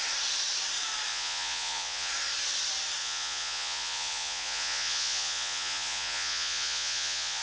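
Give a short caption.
Angle grinders grinding and sanding a steel knife blade: a loud, continuous grinding hiss with the motor's whine sagging and recovering as the disc is pressed into the steel.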